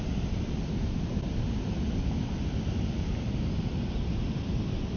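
Steady rush of turbulent water pouring from a river weir, mixed with wind buffeting the microphone.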